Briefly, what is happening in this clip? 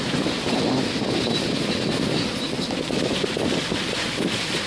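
Vehicle travelling over a rutted, muddy dirt road, its body and suspension rattling with dense, irregular knocks and clatters over steady road noise.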